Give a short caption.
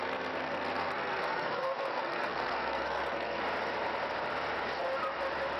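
Garbage truck's diesel engine running as the truck drives, a steady loud rumble with engine hum over road noise.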